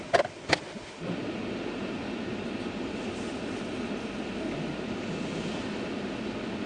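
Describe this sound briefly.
Heard from inside a car's cabin.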